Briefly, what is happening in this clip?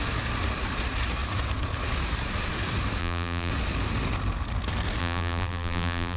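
Freefall wind noise: a steady, loud rush of air buffeting a helmet-mounted camera's microphone during a skydive, heaviest in the low rumble.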